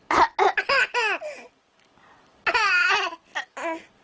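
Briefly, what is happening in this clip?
A ten-month-old baby laughing in short, high-pitched bouts, about seven of them with short pauses between.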